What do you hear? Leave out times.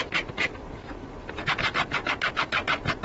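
Flat metal file rasping across a small metal can-opener part clamped in a vise, faint.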